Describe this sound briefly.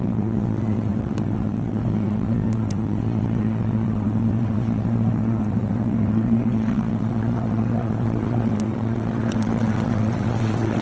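Small fishing boat's diesel engine running steadily under way, a low hum that holds one pitch.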